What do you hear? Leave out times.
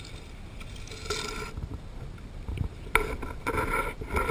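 Muffled underwater noise picked up by a diving-mask camera as the diver swims: water swishing against the mask housing, with a few sharp knocks and clicks.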